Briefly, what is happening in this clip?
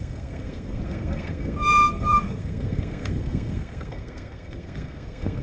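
Wind buffeting a helmet-mounted camera microphone and tyres rumbling over a dirt trail on a mountain bike descent.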